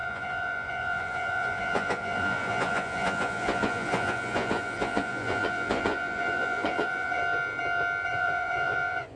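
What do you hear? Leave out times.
Japanese railway level-crossing warning bell ringing steadily while Meitetsu trains pass over the crossing, wheels clattering over the rail joints.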